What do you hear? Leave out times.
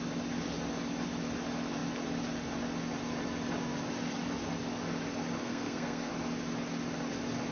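Steady machine hum with a low droning tone over a faint hiss, unchanging throughout.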